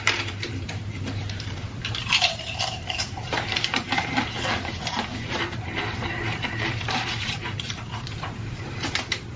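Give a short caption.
Close-miked eating: chewing and crunching of chips, with irregular crackles and clicks as food and packaging are handled, over a steady low hum.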